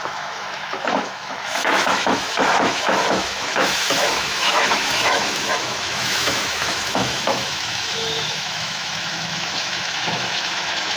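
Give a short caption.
Wet spice masala of coconut and tamarind chutney sizzling steadily in hot oil in a non-stick pan.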